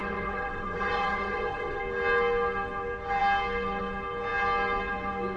around central city bank and monastery, Maribor - curch bells
building sing, reverberation